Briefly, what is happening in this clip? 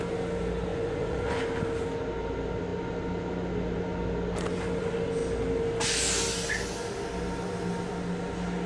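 An M7 electric railcar in motion, heard from inside its restroom: a steady rumble under a steady low hum, with a few short knocks.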